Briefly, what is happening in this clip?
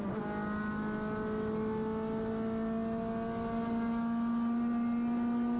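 Renault Clio 2 RS race car's two-litre four-cylinder engine, heard from inside the stripped cabin, pulling hard at high revs and rising slowly in pitch.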